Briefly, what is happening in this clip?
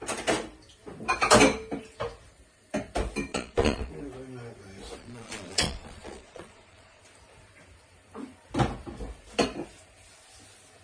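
Kitchenware being handled.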